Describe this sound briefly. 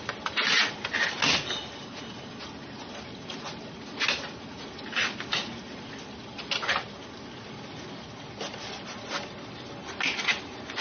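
A pet skunk scrabbling about in a box after crickets.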